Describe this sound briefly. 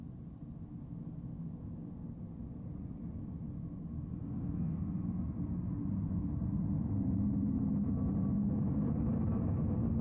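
A low rumbling drone that swells steadily louder.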